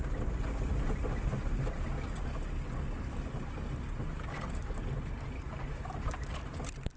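Car driving on a rough dirt road, heard from inside the cabin: a steady low rumble of engine and tyres, with a few sharp clicks and knocks near the end.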